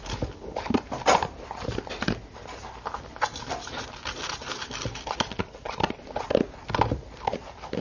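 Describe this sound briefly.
Old English Sheepdog eating dry kibble from a stainless steel bowl: irregular crunching and chewing, with kibble and muzzle clinking against the metal.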